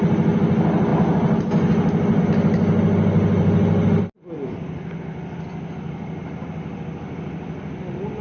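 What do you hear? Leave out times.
Steady machine drone of a running air compressor, with air hissing through the hose chuck as a scooter tyre is inflated.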